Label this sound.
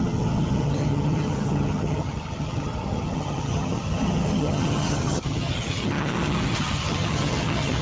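truck engine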